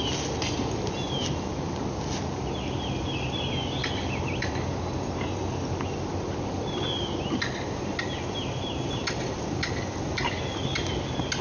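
A bird calling in short runs of quick, falling high notes, repeated every few seconds over a steady outdoor background, with scattered sharp clicks.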